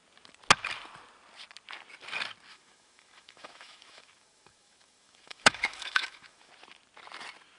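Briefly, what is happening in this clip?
Vintage Iltis ox head axe on a 19-inch handle splitting small firewood rounds.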